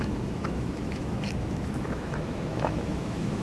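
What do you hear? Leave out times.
Close-miked eating sounds: soft, wet mouth clicks from chewing a shawarma wrap.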